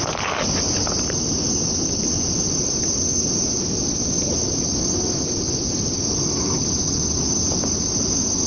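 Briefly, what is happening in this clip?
Steady, high-pitched chorus of insects over a low background hiss.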